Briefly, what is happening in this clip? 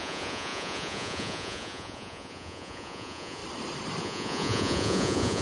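Small waves breaking and washing up over a beach of dark rounded stones.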